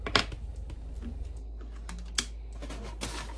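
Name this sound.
air rifle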